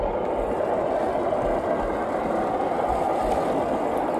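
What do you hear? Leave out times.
Electric motors and gear trains of 1/10-scale RC crawler trucks whining as they churn through thick mud, the pitch drifting up and down with the throttle, with a few faint clicks.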